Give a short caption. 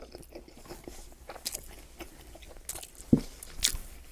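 A person biting into and chewing Little Caesars pizza: a steady run of crunching bites and chewing.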